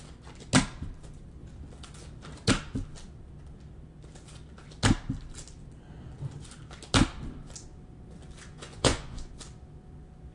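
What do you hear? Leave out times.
A stack of glossy trading cards being flipped through by hand, one card at a time.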